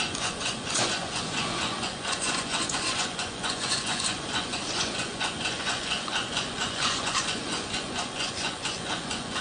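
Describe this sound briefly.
Small paintbrush dabbing and scratching paint onto a plastic model part.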